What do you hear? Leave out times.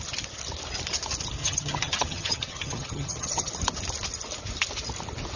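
Two dogs running on grass: the rhythmic thud of their galloping paws and the clicking of leash clips and tags, over a low rumble.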